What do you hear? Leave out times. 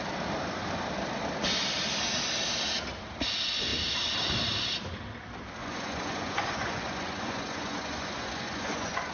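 Palletizing robot cell at work.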